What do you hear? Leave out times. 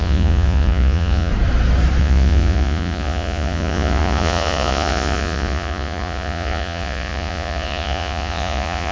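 Street traffic at a bus stop.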